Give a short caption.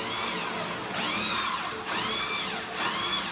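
Corded electric drill boring through an aluminium cabinet panel.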